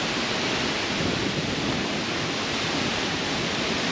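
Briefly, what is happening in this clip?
La Fortuna Waterfall pouring into its pool, a steady, unbroken rush of falling water.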